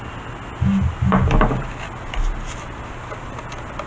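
Small handling sounds as a model-airplane wing and a glue bottle are worked by hand: a short cluster of soft, low knocks and rubs about a second in, a lighter one a little later, otherwise quiet room tone.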